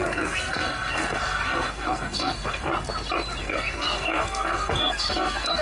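A pen of pigs grunting, many short overlapping calls several a second.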